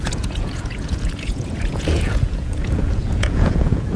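Water poured from a plastic jug over hands into a plastic basin, splashing and trickling, over a steady low rumble.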